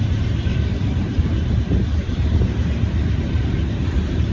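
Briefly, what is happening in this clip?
Freight train cars rolling past at close range.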